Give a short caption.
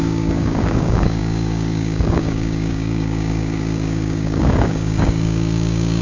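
Small go-kart engine running at a steady speed, with a few brief knocks along the way.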